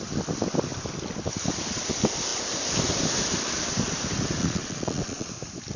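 Wind buffeting the microphone, with a small wave breaking and washing up the sand. The wave's hiss swells about one and a half seconds in and fades before the end.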